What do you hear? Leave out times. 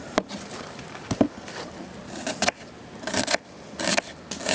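A kitchen knife working a fresh onion: first scraping and cutting at it as it is peeled in the hand.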